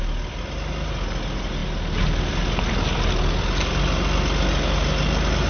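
Land Rover Discovery's 3-litre turbo V6 diesel running at low revs as it crawls slowly over rocks, a steady low rumble with a few faint knocks.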